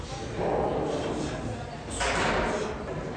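Gym sounds: low voices and, about one and a half seconds in, a short noisy burst.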